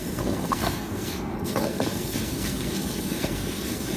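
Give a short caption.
Noodles sizzling in a hot wok as they are stir-fried.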